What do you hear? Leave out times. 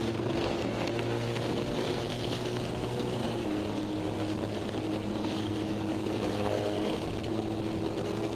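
Racing sidecar outfit's engine running hard at speed, heard onboard, its note shifting in steps several times through the lap.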